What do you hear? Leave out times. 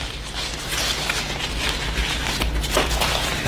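Crinkling and crackling of a stiff, crumpled shell handled and pressed into shape with the hands, with many small crackles and a few sharper snaps.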